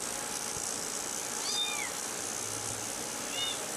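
Five-week-old Bengal kitten giving two high-pitched mews: a longer arching one about two seconds in and a short one near the end.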